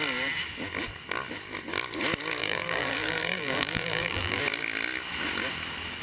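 Dirt bike engine racing on the rider's own bike, its revs rising and falling over and over as the throttle is worked, over wind and track noise.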